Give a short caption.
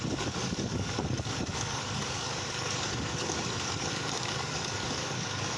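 Motorcycle engine running steadily while riding at an even speed over an unpaved road, with road noise.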